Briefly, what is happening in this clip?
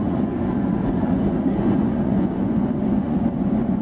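Locomotive-hauled passenger train pulling slowly into the platform, the locomotive running loud and steady close by with a continuous low hum.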